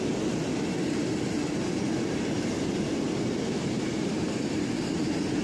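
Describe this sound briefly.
Intercity passenger coaches behind an EU07 electric locomotive rolling into a station on the near track: a loud, steady rumble of wheels on rails.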